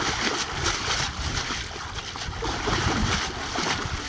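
Water splashing and sloshing as a square mesh bloodworm scraper net on a long pole is worked up and down in shallow pond water, washing the mud out through the mesh. The splashing is loud and continuous, with many quick slaps of water.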